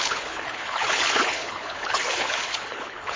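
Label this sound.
wading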